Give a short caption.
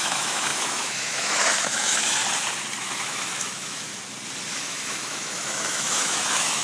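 Skis sliding and scraping over spring snow.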